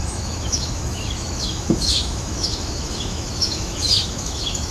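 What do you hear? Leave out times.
Birds chirping: many short, high chirps repeated through the whole stretch.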